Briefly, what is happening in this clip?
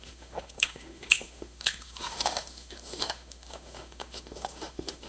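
Close-miked biting and chewing of crispy chicken wings, with frequent sharp crunches and clicks.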